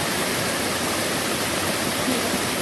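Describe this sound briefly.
Mountain stream rushing over rocks and small cascades between boulders, a steady water rush.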